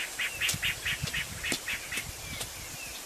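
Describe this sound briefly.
A bamboo pole jabbed again and again into dry earth, giving sharp irregular thuds.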